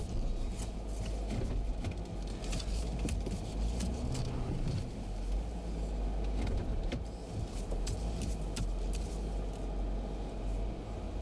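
Low engine and tyre rumble heard from inside the cabin of a Jeep Grand Cherokee crawling slowly over a dirt trail, with scattered sharp crackles and ticks from brush and gravel against the body and tyres.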